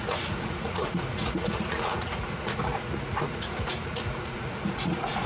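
Light clicks and knocks of plastic makeup compacts and cases being handled and sorted, scattered irregularly throughout.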